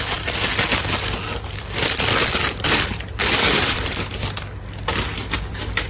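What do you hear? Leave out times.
Plastic mailer bag and bubble wrap crinkling as hands tear them open, with several sharp rips.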